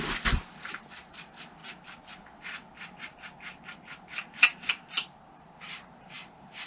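Toothbrush scrubbing chalk off a sandstone boulder hold in quick, short strokes, about three a second, with a brief pause just past the middle.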